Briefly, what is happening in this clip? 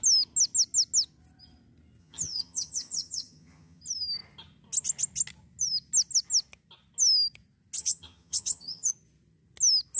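Kolibri daun sunbird singing: quick runs of high, thin, down-slurred notes, two to six at a time, separated by short pauses.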